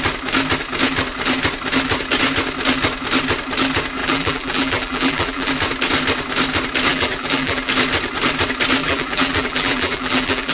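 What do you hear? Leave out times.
Olivetti Divisumma 14 electromechanical printing calculator running an automatic division: a rapid, even clatter of the mechanism cycling over a steady motor hum.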